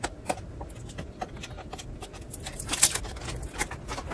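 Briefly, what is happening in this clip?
A small white cardboard box being handled and opened by hand: scattered light taps, clicks and scrapes.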